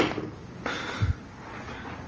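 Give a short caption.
A doorknob turned and a door opened: a series of knocks and latch clicks.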